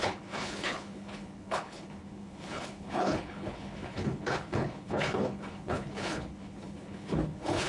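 Irregular clunks and scrapes of heavy UPS battery modules being pulled and handled inside an external battery pack, about ten knocks, the loudest clustered around the middle and near the end.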